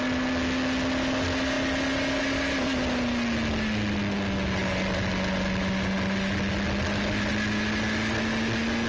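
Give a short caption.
Dallara F302 Formula 3 car's two-litre four-cylinder engine running hard on track. Its loud note rises and falls with the throttle, with a few sudden pitch jumps at the gear changes.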